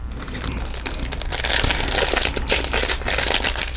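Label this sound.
card pack wrapper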